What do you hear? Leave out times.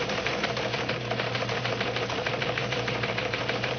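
Steady, unchanging machine-like clatter with a low hum underneath.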